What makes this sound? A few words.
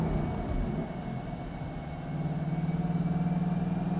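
car engine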